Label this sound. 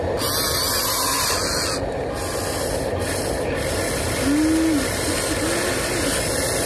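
RC excavator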